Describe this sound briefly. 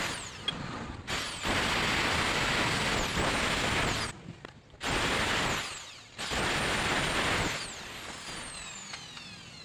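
Handheld electric drill running against a motorcycle's worn splined shaft, re-cutting the splines, with a harsh, even grinding hiss.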